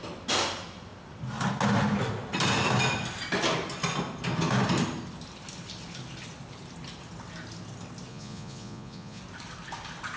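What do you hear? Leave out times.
Washing up at a kitchen sink.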